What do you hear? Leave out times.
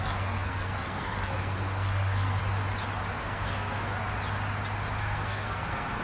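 Dog park ambience: a steady low hum beneath faint, distant dogs and people.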